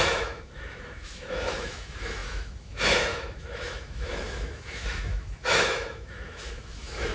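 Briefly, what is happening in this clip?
A man breathing hard from exertion during alternating dumbbell snatches.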